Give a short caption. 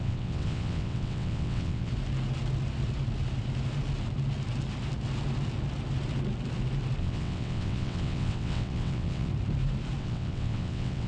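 Heavy rain pelting a car's roof and windshield, heard from inside the cabin, over a low steady hum.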